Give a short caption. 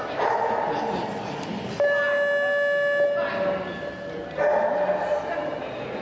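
Dog barking and yipping repeatedly while running an agility course.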